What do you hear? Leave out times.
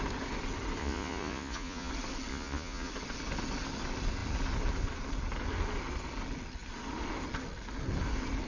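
Mountain bike descending a dirt forest trail at speed: steady wind rushing over the camera microphone with tyre and rattle noise from the bike over the bumps.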